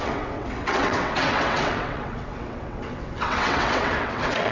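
A stepladder being moved and repositioned on a concrete shop floor, with scraping and clattering in two bursts: one about a second in, and a longer one from about three and a half seconds that ends with a brief ringing note.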